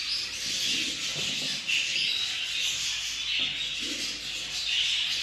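Budgerigar chattering and squawking without a break, a high, scratchy chatter that swells and fades.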